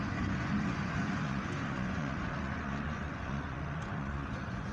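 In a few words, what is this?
car engine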